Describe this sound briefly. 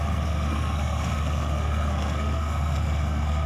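Kuldeep combine harvester running steadily as it cuts the crop: a continuous low engine drone with an even mechanical whine above it.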